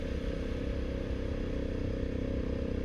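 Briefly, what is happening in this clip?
Motorcycle engine running steadily under way.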